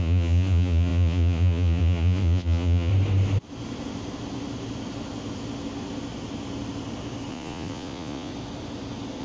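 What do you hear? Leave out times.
Interior of a Northern Rail Pacer diesel railbus on the move.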